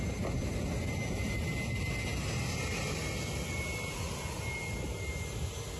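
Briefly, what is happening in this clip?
T-80BVM tank's gas turbine engine running as the tank drives by: a steady whine over a low rumble.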